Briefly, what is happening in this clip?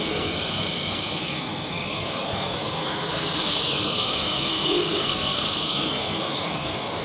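Steam hissing steadily from a steam washing tool for metal pipes.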